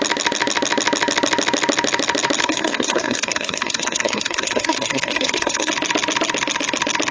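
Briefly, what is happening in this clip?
Homemade model flame-licker (vacuum) engine running steadily, each stroke drawing the gas flame into the cylinder, with a rapid, even beat that sounds like a nice diesel.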